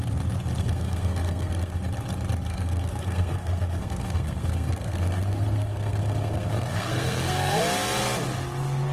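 A mud truck's engine idles steadily, then revs up hard, climbing in pitch over a second or two with a brief rush of noise, and runs on at a higher, steadier pitch.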